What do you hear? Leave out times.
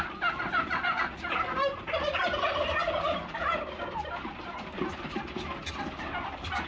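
A large flock of domestic turkeys gobbling, many birds calling at once in overlapping, rapidly repeated gobbles that go on without a break.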